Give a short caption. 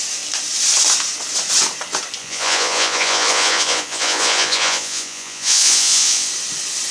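Metal ladle stirring a pot of corn in coconut milk as sugar is stirred in.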